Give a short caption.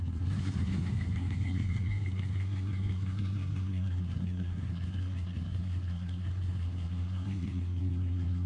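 1969 Dodge Charger R/T's V8 idling steadily with a deep, even rumble.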